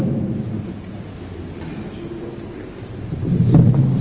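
Handling noise of a handheld microphone being passed from one person to another: low rumbling and rubbing from hands on the mic body, swelling again with a knock near the end as it is taken.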